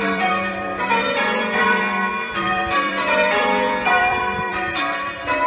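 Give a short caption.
A ring of six church bells, tenor 13 cwt in F sharp (front three cast by John Rudhall in 1810, back three by Mears and Stainbank in 1961), rung full circle in rounds and call changes. The strikes come in steady, repeated falling runs, heard from outside the tower.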